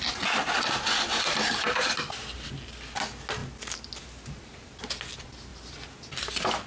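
Model-kit packaging being opened and handled: a cardboard box with a clear plastic window, then a small clear plastic bag crinkling. A quick run of rustles and clicks over the first two seconds, then scattered crinkles and taps.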